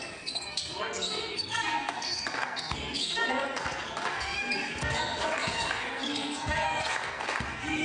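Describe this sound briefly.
Basketball game in a sports hall: the ball bouncing on the wooden floor amid players' and spectators' shouts.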